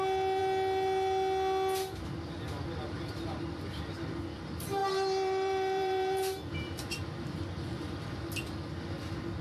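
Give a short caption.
Horn of an electric multiple unit train, heard from the driver's cab.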